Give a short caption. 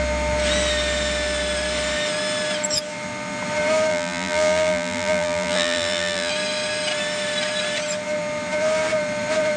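Electric drill turning a hollow core bit that cuts into a concrete floor. The motor runs steadily.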